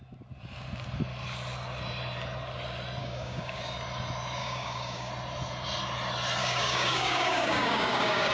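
Radio-controlled model jet flying, its engine sound building steadily and loudest near the end as it passes close, with a sweeping rise and fall in tone during the pass. It breaks off abruptly at the end.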